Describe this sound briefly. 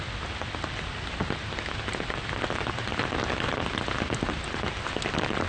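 Rain drumming on an umbrella held overhead.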